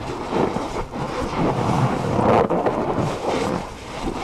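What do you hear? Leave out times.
A foam-soaked car-wash sponge squeezed and kneaded by gloved hands in a basin of sudsy detergent water: repeated wet squelching and sloshing of thick lather, swelling and easing with each squeeze.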